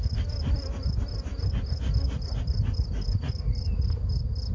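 An insect chirping steadily and rapidly, about five high chirps a second, over a steady low rumble, with scattered short clicks in the first few seconds.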